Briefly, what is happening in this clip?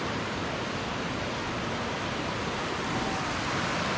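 Shallow river cascade rushing steadily over broad rock slabs.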